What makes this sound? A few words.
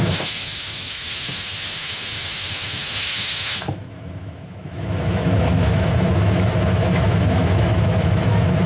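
pressure cooker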